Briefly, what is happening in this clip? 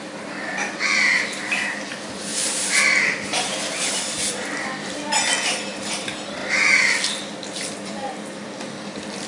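Hand-eating sounds: fingers mixing rice and curry on a plate, and chewing.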